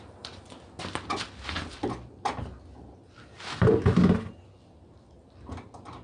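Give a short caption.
Irregular knocks, clicks and rustling.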